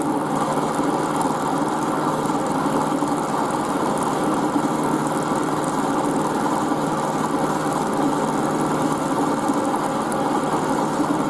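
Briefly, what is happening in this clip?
Milling machine running steadily.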